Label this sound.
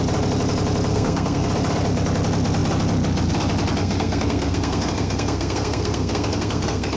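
motorcycle engine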